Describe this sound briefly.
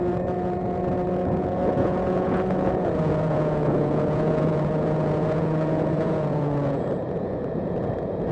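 GoDiscover flying wing's motor and propeller, heard from its onboard camera, running at one steady pitch.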